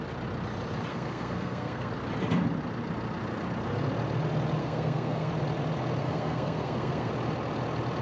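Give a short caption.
John Deere 5085E's four-cylinder turbo diesel running steadily while the loader bucket is raised and lowered, with a few short knocks along the way.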